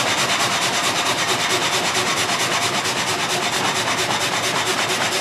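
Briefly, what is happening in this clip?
Water-powered frame saw running and cutting a log, a whining, chewing, stamping sound of rasping blade strokes in a steady rhythm over the mill's running machinery.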